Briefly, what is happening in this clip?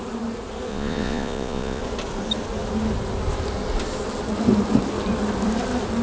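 Honey bees buzzing around an open hive during an inspection.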